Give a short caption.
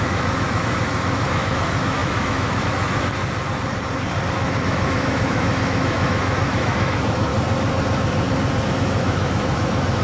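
Amtrak passenger train standing at the platform, its equipment giving off a steady loud hum over a low rumble.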